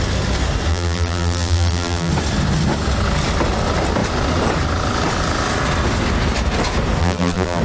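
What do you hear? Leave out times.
Steam-hauled passenger coaches rolling past close by, their wheels rumbling steadily and clacking over the rail joints.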